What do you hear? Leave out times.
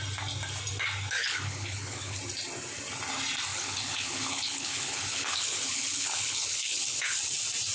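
Crushed garlic sizzling in hot oil in a kadhai.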